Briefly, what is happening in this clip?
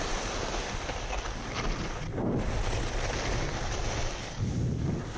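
Wind buffeting the microphone of a skier's camera.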